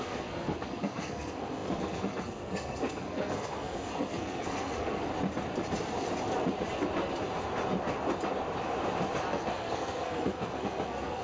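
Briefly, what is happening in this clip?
Diesel railcar on metre-gauge track, heard from inside the driver's cab while running at speed: steady running noise with the clickety-clack of the wheels over the rail and a steady hum.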